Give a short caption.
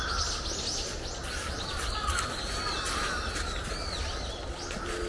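Crows cawing over and over, with higher bird chirps in a couple of spells, over a steady low rumble.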